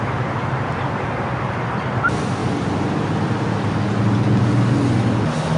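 A motor vehicle running close by in the rain: a steady hiss with a low engine hum that grows stronger over the last couple of seconds. There is one short sharp click about two seconds in.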